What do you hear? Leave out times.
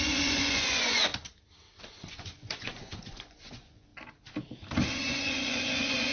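Cordless drill-driver driving screws that tighten a sofa bed's seat to its frame. There are two runs.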